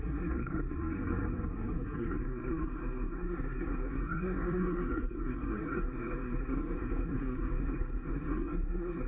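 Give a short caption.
Motorcycle engine under way, its pitch climbing and dropping back several times as the throttle is opened and rolled off through a series of bends, over a steady rush of wind and road noise.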